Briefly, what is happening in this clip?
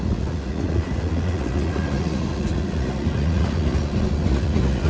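Freight cars of a Norfolk Southern manifest train (tank cars, boxcars, gondolas) rolling past, a steady rumble with wheels clicking over the rail joints.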